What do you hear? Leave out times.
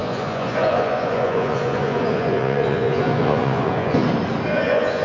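Indoor basketball game sound.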